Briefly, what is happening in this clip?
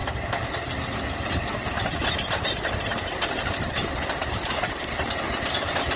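Engine of heavy farm machinery running steadily with a dense clatter.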